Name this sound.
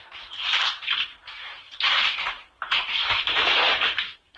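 rustling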